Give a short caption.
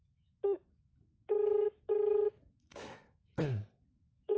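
Smartphone on speaker playing call-progress tones while a call connects.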